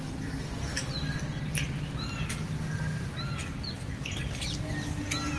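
Small birds chirping in short, repeated calls over a low steady hum, with a few faint clicks.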